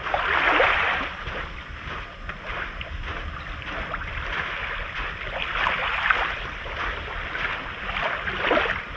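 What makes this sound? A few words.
waves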